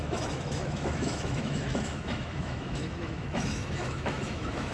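Passenger train wheels clacking over rail joints as the coaches roll along, an uneven series of sharp clacks over a steady low rumble and hum. Heard through an open coach door or window.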